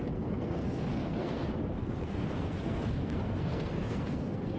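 Wind buffeting the camcorder's microphone on a moving chairlift: a loud, steady low rumble with no clear tone.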